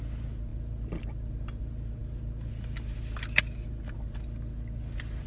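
Car engine idling steadily, heard from inside the cabin, with a few light knocks and one sharp click about two-thirds of the way through.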